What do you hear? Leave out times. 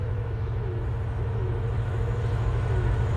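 Low rumble of an approaching train, growing steadily louder, with a pigeon cooing repeatedly over it.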